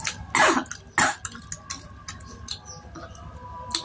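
A woman coughing twice, about half a second apart, with a few small clicks after; the coughs are set off by the hot chili in the spicy seblak she is eating.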